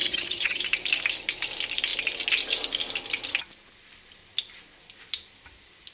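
Batter-coated courgette flowers frying in a pan of hot oil, crackling and sizzling densely. A little over three seconds in, the sound drops abruptly to a much fainter sizzle with a few soft pops.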